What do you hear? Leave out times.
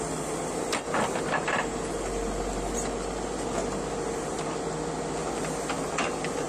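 Escorts backhoe loader's diesel engine running steadily with a constant hum while the rear backhoe bucket digs earth and stones.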